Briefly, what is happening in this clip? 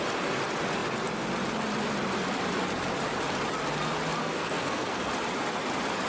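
Heavy rain pouring steadily onto a flooded street, with cars and a bus driving through the deep standing water and sending up splashes.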